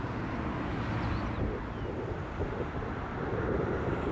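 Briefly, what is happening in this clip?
Low rumble of McDonnell Douglas MD-82 airliners' Pratt & Whitney JT8D jet engines under heavy wind buffeting on the microphone.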